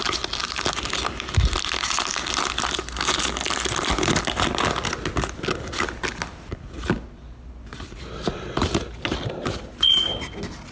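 Foil Pokémon card booster pack wrapper crinkling and tearing as it is opened, dense for the first five seconds, then sparser rustling as the cards are handled. A short high beep sounds about ten seconds in.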